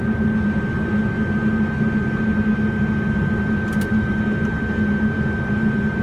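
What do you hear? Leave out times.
Saab 340B+ GE CT7 turboprop engine running on the ground.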